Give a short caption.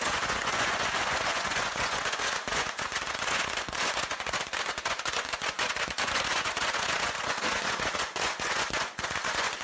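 Strings of firecrackers going off in a rapid, continuous crackle of bangs.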